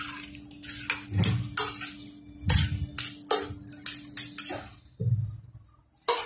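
Spoons tossing seasoned minced pork in a stainless steel frying pan, with repeated clinks and scrapes against the metal and a few duller thuds. A steady low hum runs underneath and stops about four and a half seconds in.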